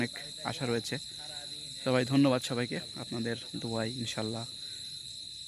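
Crickets calling in a steady, continuous high-pitched trill, with a person talking over them until about four and a half seconds in.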